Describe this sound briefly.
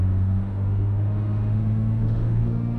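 Chevrolet Opala's engine heard from inside the cabin while driving: a low steady drone whose pitch rises slowly as the car gathers speed.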